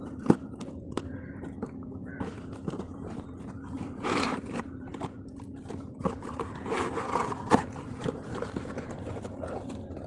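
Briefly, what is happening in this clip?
Corrugated cardboard box being pulled open by hand.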